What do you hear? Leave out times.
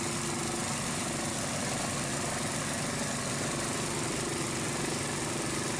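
The gasoline engines of a floating gold dredge running steadily and loud, with water rushing through the sluice.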